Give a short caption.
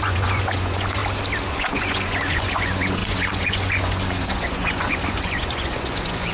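A flock of Rouen ducklings peeping, many short high chirps overlapping one another, over a low steady hum.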